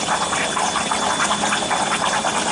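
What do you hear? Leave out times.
A 200 A Thermal Dynamics Ultra-Cut XT plasma arc on a CNC table cutting 10 mm mild steel: a steady rushing noise full of fine crackle, with a low steady hum underneath.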